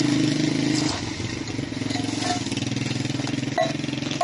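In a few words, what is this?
hammer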